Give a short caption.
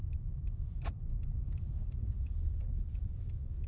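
Car interior noise while driving: a steady low rumble of engine and tyres heard from inside the cabin.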